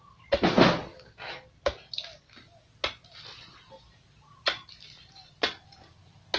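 A long digging bar being driven repeatedly into a hard, dry termite mound to break it up: sharp strikes of the bar into the packed earth, about one a second, the first one loudest.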